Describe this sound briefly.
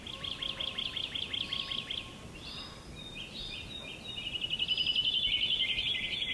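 Songbirds singing.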